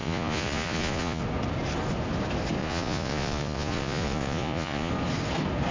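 Thin disposable plastic gloves crinkling and rustling as they are pulled out and put on. There are a handful of sharp crinkles, the loudest near the end, over steady room noise.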